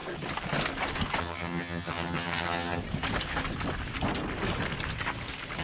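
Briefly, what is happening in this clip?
Mountain bike riding fast down a rocky dirt trail: a steady rumble of tyres on gravel and wind on the camera microphone, with frequent knocks and rattles as the wheels hit stones.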